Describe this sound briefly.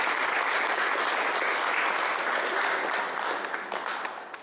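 Audience applauding.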